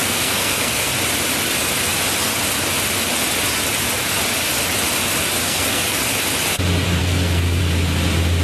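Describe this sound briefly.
454-cubic-inch LS-based V8 running on an engine dyno.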